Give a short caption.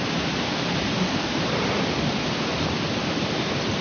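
Steady rush of flowing river water.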